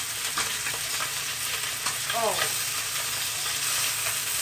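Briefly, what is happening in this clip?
Whole threadfin fish pan-frying in hot oil in a wok: a steady sizzle.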